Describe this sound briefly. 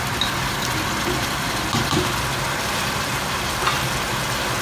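Chicken pieces in soy sauce sizzling steadily in a pot.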